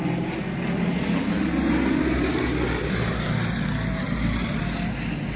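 Aircraft engine drone that swells about half a second in, rising slightly in pitch, then slowly eases, with a low rumble underneath.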